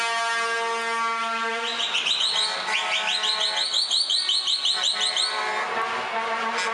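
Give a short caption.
Truck air horns sounding in long, steady chords as the lorries drive past one after another.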